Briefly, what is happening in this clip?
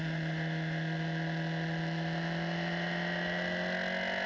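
Formula 3 race car's engine heard from on board at high revs.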